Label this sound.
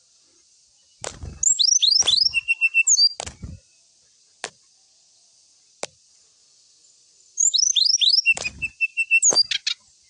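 flycatcher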